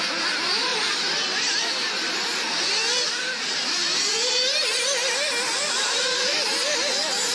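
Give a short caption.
A pack of nitro-powered radio-controlled cars racing, their small two-stroke glow engines making a high-pitched buzz whose pitch keeps rising and falling as each car accelerates and brakes.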